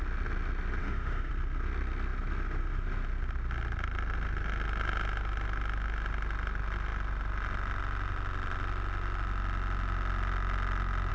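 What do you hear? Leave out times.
Piston engine and propeller of a small single-engine aerobatic plane running steadily in flight.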